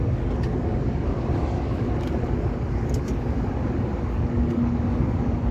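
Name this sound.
vehicle engine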